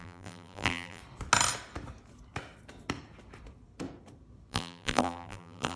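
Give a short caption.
Sharp, irregular clicks and taps of metal surgical forceps being handled and worked during a bird's crop surgery, about eight in all.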